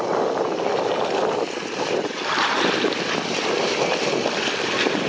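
Wind buffeting the microphone over choppy seawater, a steady rushing noise that rises and falls in gusts.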